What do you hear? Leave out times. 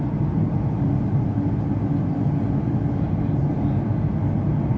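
Class 345 electric train running at speed through a tunnel, heard from inside the carriage: a steady low rumble with a hum, and a few faint clicks.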